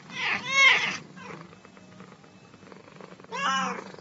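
A cat meowing twice: a loud meow that rises and falls in pitch about a second in, and a second, shorter meow near the end.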